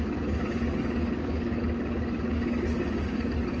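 The boat's engine running steadily: a low hum with a steady droning tone, under a haze of wind and sea noise.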